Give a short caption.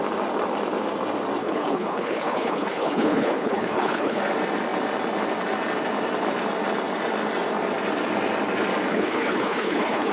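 Steady mechanical running noise, a continuous rattling rumble like machinery at work.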